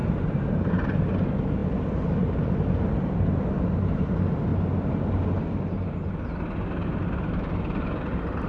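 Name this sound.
engine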